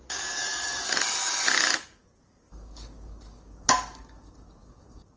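Cordless drill-driver running for under two seconds, driving in a bolt on the engine's timing chain tensioner. A single sharp click follows a few seconds later.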